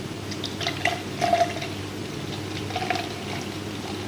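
Home-brewed pale ale poured from a glass bottle into a tall glass, heard faintly, with a few slightly louder glugs along the way.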